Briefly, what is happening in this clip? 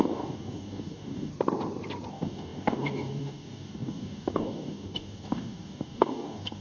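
Tennis rally on an indoor court.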